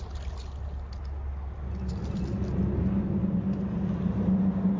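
Boat motor running with a steady low hum, a steadier, higher-pitched drone joining about two seconds in. A few splashes come in the first second from a hooked striped bass thrashing at the surface.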